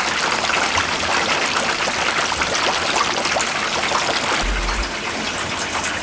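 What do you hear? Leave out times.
Tap water running and splashing steadily.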